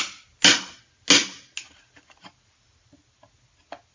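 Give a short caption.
Steel-headed hammer striking a mortise chisel as it chops a mortise into a wooden door stile.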